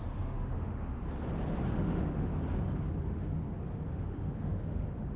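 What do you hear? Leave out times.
City street traffic.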